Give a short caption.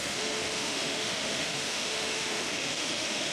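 An Airbus A380's Rolls-Royce Trent 900 turbofan jet engines running at taxi power as the aircraft rolls slowly past close by.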